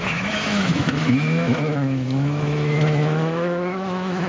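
Škoda Fabia Rally2 rally car's turbocharged four-cylinder engine at full load on gravel, with gravel hissing under the tyres. Its engine note falls and wavers between about one and two seconds in, then holds high and climbs slowly.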